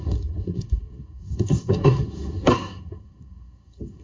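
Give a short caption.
Fillet knife cutting and scraping through a hogfish on a tabletop, in short bouts.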